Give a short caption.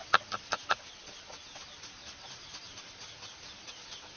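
Cleaver chopping garlic on a wooden chopping block.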